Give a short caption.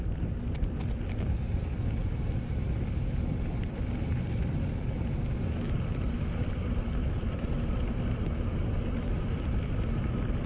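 Wind rushing over an action camera's microphone on a mountain bike ride, with tyres rolling on rough trail and the bike giving many small knocks and rattles.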